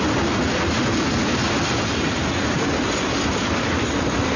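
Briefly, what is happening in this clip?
Freight train of ethanol tank cars rolling past, its steel wheels running on the rails in a steady, loud, continuous noise.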